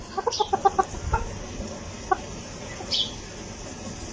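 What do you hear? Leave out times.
Cochin bantam chickens clucking while they feed.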